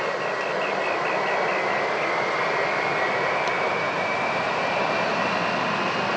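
Airbus A320-232's two IAE V2527-A5 turbofan engines at climb power just after takeoff: a steady jet engine noise with a thin whine that rises slowly in pitch.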